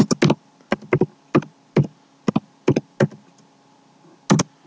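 Keys being typed on a keyboard: about a dozen sharp, irregular taps over four seconds, then two more near the end.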